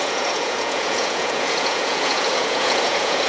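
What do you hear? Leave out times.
Enclosed autorack freight cars rolling past, a steady noise of steel wheels on the rails.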